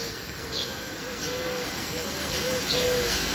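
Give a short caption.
Sparrows chirping over and over, many short high chirps in quick succession, over steady background noise.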